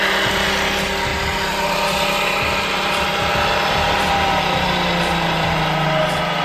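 Velvet Drive 5000 marine transmission spinning at about 2,000 rpm on an electric-motor-driven test stand: a steady mechanical hum with several whining tones.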